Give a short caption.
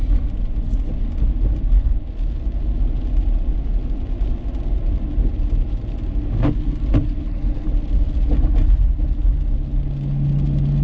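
Dodge Charger 3.5's V6 engine and tyres giving a steady low road rumble while driving through city streets.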